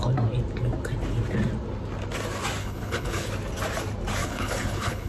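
Hands handling objects: soft rustling and scattered light clicks and knocks, with one sharper click about five seconds in, over a low steady hum.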